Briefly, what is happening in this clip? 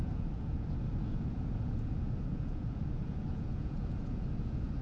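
Steady low rumble of a moving vehicle heard from inside: engine and road noise, even in level throughout.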